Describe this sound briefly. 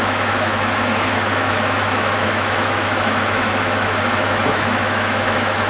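Steady machine hum with a few light clicks of a wooden spatula working paste onto salmon in a plastic dish.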